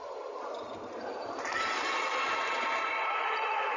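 Game noise of basketball play in a large, echoing hall: players running on a wooden court, with the general noise rising suddenly about one and a half seconds in and staying up.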